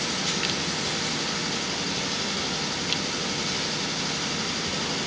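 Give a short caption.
Steady machine-like background hum with a few faint clicks and knocks as the rack door's steel block-off panel and its nuts and washers are handled.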